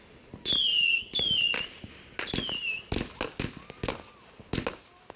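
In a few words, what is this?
fireworks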